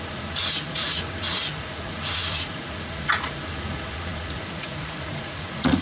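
Four short hissing sprays from a pump bottle of CA glue accelerator, misting the freshly laid cyanoacrylate fill so that it hardens at once. The last spray is the longest, and a fan hums steadily underneath.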